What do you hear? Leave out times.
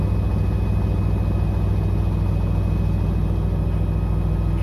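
Raylan 12 kg front-loading washing machine with an inverter motor in its spin cycle, the drum spinning steadily: a loud, even low hum with a faint high motor whine and no knocking or banging.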